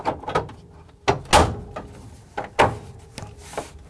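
Plastic freezer back panel being pushed and pressed by hand into its locking tabs on the back wall: a series of sharp plastic knocks and clicks at uneven intervals, the loudest about one and a half seconds in.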